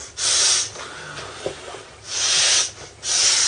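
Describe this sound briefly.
Mouth-inflating a vinyl swim ring.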